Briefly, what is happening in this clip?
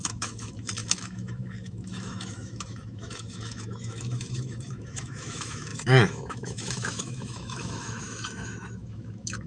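A person chewing a mouthful of grilled chicken sandwich.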